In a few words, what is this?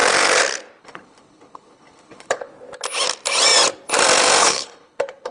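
impact wrench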